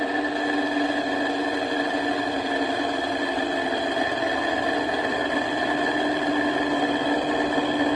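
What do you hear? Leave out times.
The electric drive motor of a Myford ML7 lathe running steadily with no load, a hum with a whining, rough edge from its motor bearings, which the owner suspects have seen better days.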